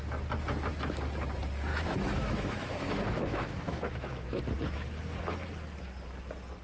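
Jeep Wrangler Rubicon engine running low and steady as the rig crawls up a sandstone ledge, under a run of crunches and scrapes from the tyres on rock and gravel, the sharpest about one and a half and three seconds in. The sound fades near the end.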